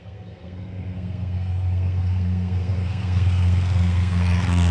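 Light propeller airplane's engine droning, growing steadily louder as it approaches.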